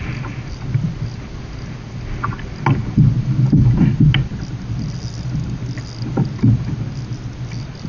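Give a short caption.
Plastic fishing kayak on the water: a steady low rumble of water and hull movement.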